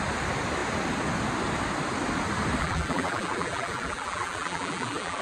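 Ocean surf washing steadily, with wind buffeting the microphone that dies down a little past halfway through.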